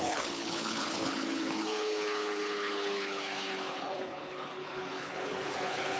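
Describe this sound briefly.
Historic Formula One cars racing past one after another, their high-revving engines running at full throttle. Each engine note drops sharply in pitch as the car goes by, several times over.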